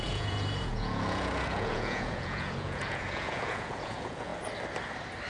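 A small car's engine running and pulling away, its low rumble swelling over the first second or two and then going on steadily with road noise.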